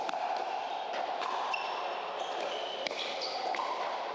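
Pickleball paddles striking the hard plastic ball in a rally: several sharp pops at uneven intervals, the loudest about three seconds in. Brief high squeaks, typical of sneakers on the court, and a steady hum of hall noise and distant chatter run underneath.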